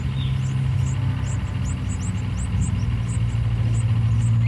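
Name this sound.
engine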